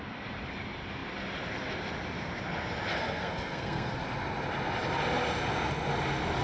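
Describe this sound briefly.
Airbus A350-900 jet engines, a broad roar growing steadily louder as the airliner comes in to land and rolls out on the runway.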